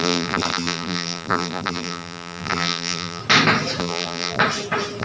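Chalk scratching on a chalkboard as a word is written: a run of short, irregular strokes with brief pauses between letters.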